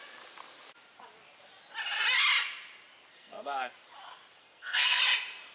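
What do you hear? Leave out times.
Parrots screeching.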